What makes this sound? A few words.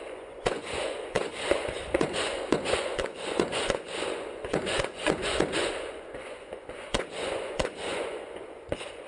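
gunshots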